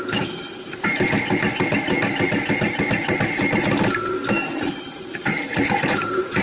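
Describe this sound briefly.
Stepper motors of a CNC X3 mill driving its axes through an engraving program, with the spindle switched off.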